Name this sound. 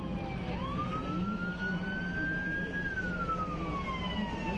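siren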